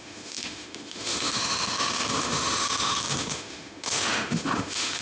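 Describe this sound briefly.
Scissors slitting and tearing packing tape on a cardboard box, with cardboard flaps and packing material rustling as the box is pulled open. The sound comes in irregular bursts with quiet gaps and a few sharp knocks.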